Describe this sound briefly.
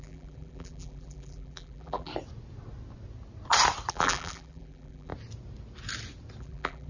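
Small hard-plastic containers being handled and opened: irregular clicks, clacks and short scrapes of lids and plastic parts.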